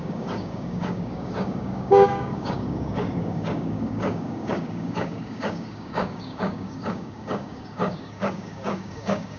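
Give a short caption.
Steam locomotive starting a train and working hard.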